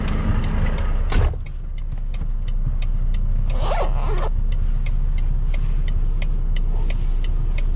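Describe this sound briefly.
A Volvo FM truck's diesel engine runs under a steady low drone.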